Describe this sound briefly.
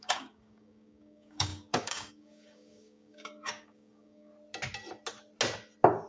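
Scattered light taps, clicks and clinks of toasted bread slices being handled and set down on a ceramic plate, and of an electric sandwich grill's lid being shut, over a faint steady hum.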